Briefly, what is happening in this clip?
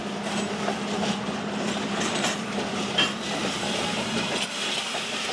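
Freight train passing, headed by Illinois Central SD40-3 and CN diesel locomotives: the hum of the diesel engines mixed with the steady clatter of wheels over the rails.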